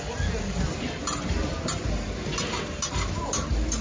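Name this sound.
griddle cooking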